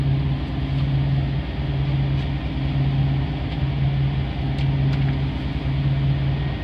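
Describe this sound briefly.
Engine and road noise inside a moving truck's cab.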